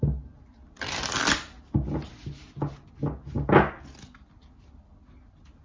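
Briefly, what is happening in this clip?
A deck of oracle cards shuffled by hand.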